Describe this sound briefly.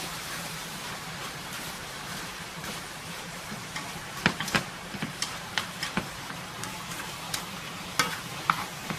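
Napa cabbage and tofu sizzling in a frying pan as they steam-fry.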